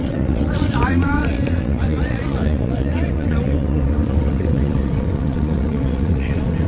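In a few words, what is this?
shouting voices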